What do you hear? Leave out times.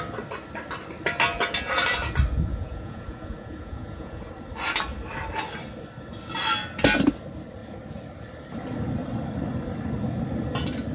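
Hand hammer striking hot steel plate on an anvil to shape a small shield.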